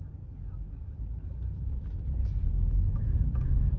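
Car cabin road noise: a low engine and tyre rumble that grows steadily louder as the car pulls away and gathers speed.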